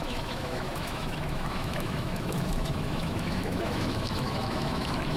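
Trolling boat under way: water washing and splashing along the hull over a steady low motor hum.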